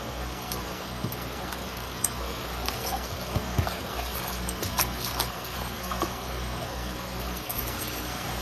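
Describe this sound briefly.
Water sloshing and splashing in a shallow plastic tub as a dog wades and paws about in it, over the steady hum of a fan.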